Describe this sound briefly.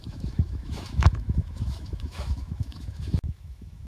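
Wind buffeting the microphone in a low, gusty rumble, with footsteps on a dirt track and a few sharper knocks.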